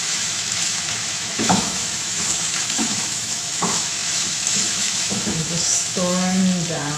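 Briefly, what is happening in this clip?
Instant pancit canton noodles and vegetables sizzling in a frying pan over a gas flame while being stirred and tossed with a wooden spatula, with a steady hiss and occasional sharp knocks of the spatula against the pan.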